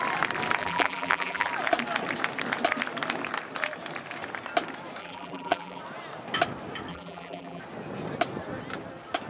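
Stadium crowd clapping and cheering, the applause thinning into scattered claps over general crowd chatter.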